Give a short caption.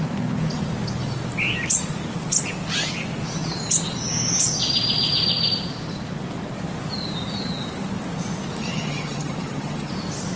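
Looped birdsong track.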